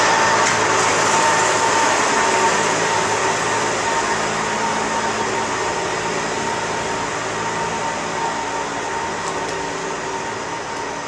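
Steady mechanical hum with a constant whine running under it, slowly fading, broken by a sharp click about half a second in and a louder knock near the end.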